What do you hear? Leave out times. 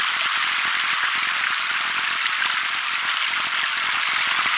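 Steady hiss of splashing water from pool bubbler jets falling onto the water surface.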